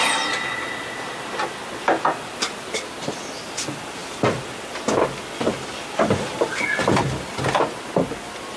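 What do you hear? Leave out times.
Electric miter saw cutting through a wooden board.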